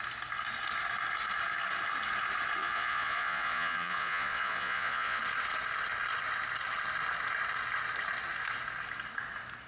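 Audience applauding, a steady dense clapping that tapers off near the end.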